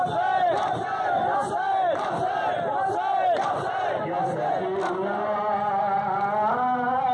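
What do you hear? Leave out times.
A large crowd of Shia mourners chanting a lament in unison, with rhythmic matam, hands beating on chests, keeping the beat.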